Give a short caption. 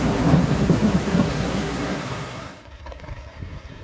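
Heavy rain with a long roll of thunder.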